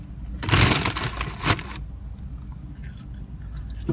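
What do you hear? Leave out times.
Someone eating French fries from a paper fast-food bag.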